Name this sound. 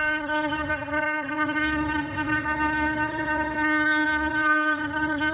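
train horn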